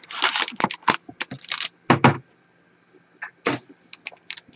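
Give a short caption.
Hands opening a Panini Limited football card box: irregular clicks and scrapes of cardboard and plastic.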